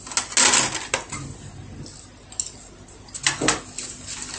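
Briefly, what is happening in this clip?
Mandarin orange (mikan) peel being pulled and torn off by hand, soft crackling and ripping.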